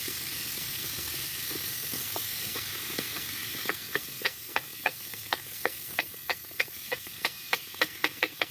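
Meat sizzling in a frying pan on a portable gas stove. About three and a half seconds in, a knife starts chopping the meat in the pan, its blade hitting the pan with sharp clicks about four times a second, coming faster near the end.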